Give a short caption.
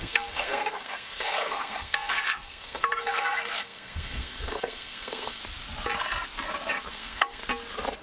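Chopped onions, green chilies and ginger garlic paste sizzling in hot oil in a large metal pot while a long metal ladle stirs them.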